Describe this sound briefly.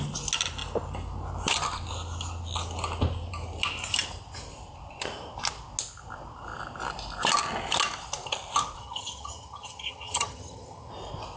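Plastic electrical connectors and harness clips on a VW 2.5-litre five-cylinder's ignition coils clicking and snapping as they are released and worked free by hand: about a dozen sharp clicks at irregular intervals.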